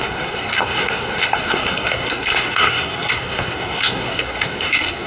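A scored, taped strip of cardstock being torn apart by hand along its score line: a run of irregular crackles and ticks.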